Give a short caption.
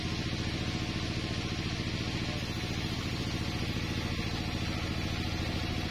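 Band sawmill running steadily as its vertical blade rips a pine board lengthwise: an even machine drone with a constant high hiss from the cut.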